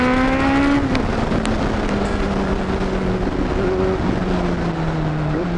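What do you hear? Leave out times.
Motorcycle engine revving up hard under acceleration.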